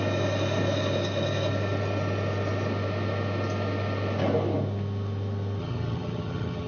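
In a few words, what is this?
metal lathe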